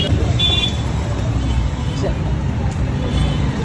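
Street traffic noise with a steady low rumble, and two short, flat, high-pitched toots in the first second, like a vehicle horn.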